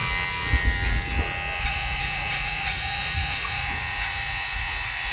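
Electric hair clippers buzzing faintly and steadily as they cut hair.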